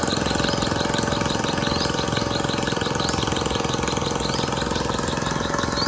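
A small engine running steadily at idle, with a faint high chirp repeating about three times a second.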